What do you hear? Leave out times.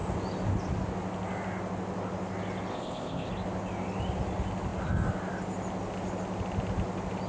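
Outdoor nature ambience with scattered short bird calls and occasional low thumps over a steady low hum.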